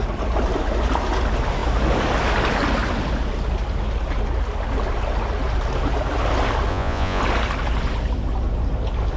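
Small sea waves washing onto a rocky, pebbly shore, swelling twice as they come in, over a steady low rumble of wind on the microphone.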